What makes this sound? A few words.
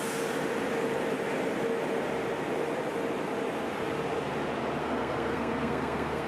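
train horn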